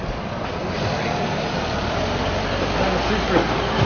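A car pulling away, its low engine rumble growing louder about halfway through, over street noise, with faint voices near the end.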